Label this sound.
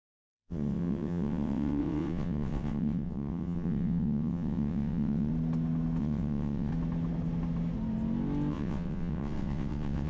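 car engine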